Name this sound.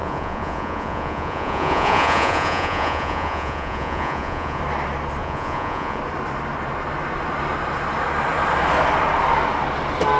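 car horn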